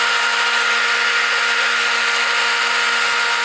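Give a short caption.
Wood lathe running with a steady whine over a hiss while a turned wooden vessel is sanded.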